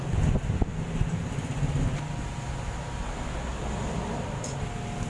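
Handling noise as a washing machine's plastic body panel is pressed back into place, with a couple of light knocks about half a second in, over a steady low hum.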